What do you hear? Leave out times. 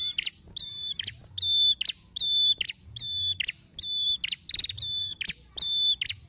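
Red-headed prenjak (tailorbird) calling hard and fast.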